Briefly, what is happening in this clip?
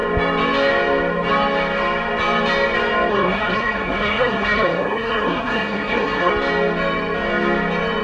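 Church bells ringing continuously, several bells striking over and over so that their ringing tones overlap without a break.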